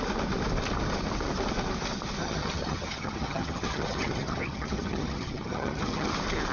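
Mountain bike riding over a dirt trail: a steady rolling noise from tyres and chain, with sharp knocks and rattles scattered through it as the bike crosses roots and stones.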